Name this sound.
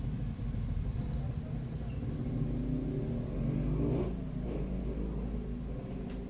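motor vehicle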